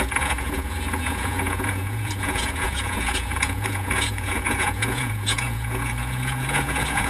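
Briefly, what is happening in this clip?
Off-road race vehicle's engine running hard under load, its pitch rising and falling with the throttle as it drives over rough ground, with knocks and rattles from the bumpy trail over it.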